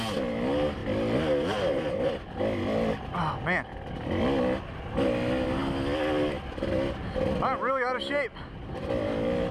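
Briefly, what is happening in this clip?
Kawasaki KDX 220 two-stroke single-cylinder dirt bike engine, its pitch rising and falling over and over as the throttle is worked, with a few knocks from the bike over rough ground.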